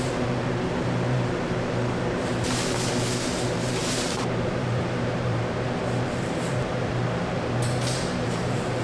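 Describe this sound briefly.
Steady hum of bakery production machinery.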